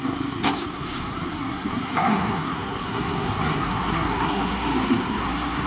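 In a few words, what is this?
wheel loader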